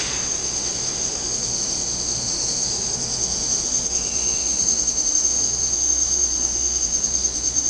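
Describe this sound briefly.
Insect chorus: a steady high-pitched trill.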